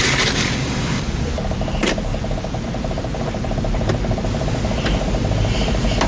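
Paper napkin rustling as eyeglasses are wiped, then a quiet car cabin with a low hum and two sharp clicks, one about two seconds in and one near the end.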